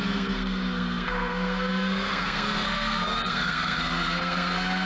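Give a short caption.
Legends race car's 1250 cc Yamaha motorcycle engine at racing speed, heard from inside the cockpit.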